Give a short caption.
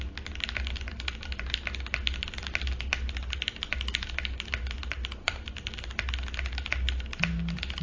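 Typing on a Think6.5 V2 mechanical keyboard with Cherry-top H1 switches on an FR4 plate.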